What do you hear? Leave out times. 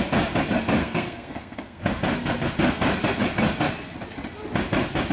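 Freight cars of a passing Norfolk Southern mixed freight train rolling by close up: covered hoppers and tank cars on steel wheels, clattering on the rails.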